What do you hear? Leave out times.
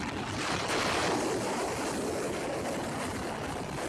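Steady rush of wind and road noise from a moving motorcycle, with wind buffeting the microphone.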